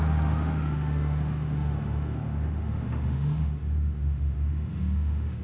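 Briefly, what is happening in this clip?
Nissan Patrol GR diesel engine running under load, revving up and down again and again as the 4x4 wades through a river, heard from inside the cab.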